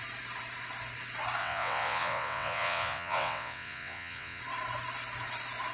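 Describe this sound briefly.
Oxy-acetylene torch flame hissing steadily while gas-welding a seam in a car's sheet-metal body panel, with frequent crackling and popping from the molten metal.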